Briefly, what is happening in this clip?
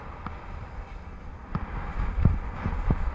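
Wind buffeting a helmet-mounted action camera's microphone while skiing downhill, over the hiss and scrape of skis sliding on packed snow that swells and fades with each turn. Scattered short clicks and knocks run through it.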